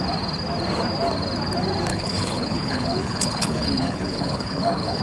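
Crickets chirping in an even, pulsing trill, faint and steady, with a couple of short sharp clicks about three and a half seconds in.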